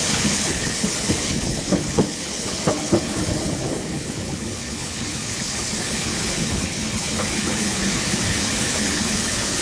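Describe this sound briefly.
Saxon IV K narrow-gauge steam locomotive.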